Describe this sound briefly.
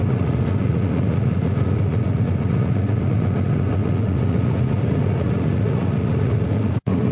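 Claas Axion 850 tractor's six-cylinder diesel engine running steadily, heard from inside the cab.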